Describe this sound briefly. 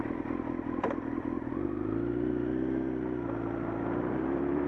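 Motorcycle engine running while riding on a gravel road.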